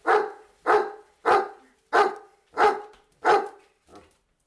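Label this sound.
dog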